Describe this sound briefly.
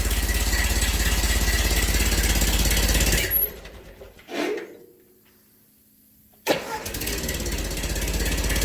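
1952 Ford 8N tractor's four-cylinder side-valve engine running, its speed shifting now and then, with an exhaust leak at a clamp that the owner calls really bad.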